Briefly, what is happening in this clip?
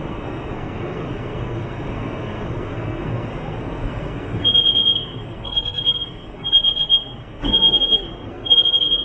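Door-closing warning on a CSR Zhuzhou "AMY" light rail train.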